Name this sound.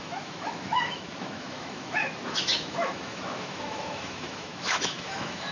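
birds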